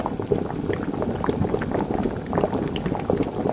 Boiling Soup
A delicious red Thai noodle soup with veggies and tofu
soup, bubbles, cooking, kitchen, hot, boiling, pot